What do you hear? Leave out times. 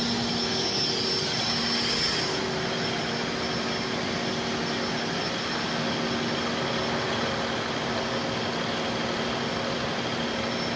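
Cummins KTA50-G8 1500 kVA diesel generator set, a turbocharged V16, running at a steady speed: an even drone with a few held tones.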